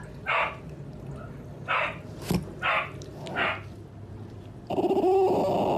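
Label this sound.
dog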